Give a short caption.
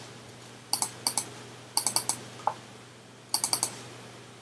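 Computer mouse clicking in quick bunches of two to four clicks, about eight bunches spread through, with a faint steady hum underneath.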